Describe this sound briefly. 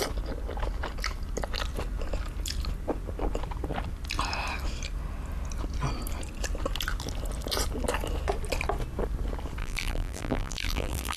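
Close-miked chewing and biting, with frequent sharp mouth clicks and crunches as a person eats, over a faint steady low hum.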